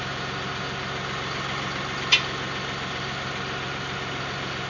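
John Deere 5075E tractor's diesel engine idling steadily, with two short clicks about three seconds apart.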